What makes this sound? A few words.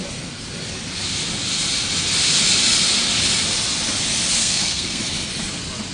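steam locomotive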